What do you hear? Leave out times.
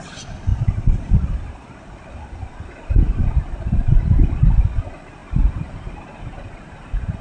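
Appams frying in ghee in a cast-iron appam pan and being turned with a metal skewer: a faint sizzle under irregular low thumps and rumbles.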